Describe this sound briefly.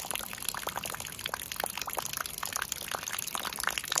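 Rain falling into a shallow puddle on bare dirt.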